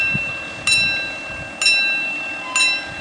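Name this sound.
crossing bell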